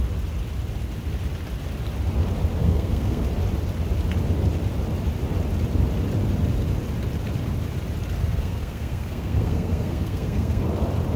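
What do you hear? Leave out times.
Arriving thunderstorm.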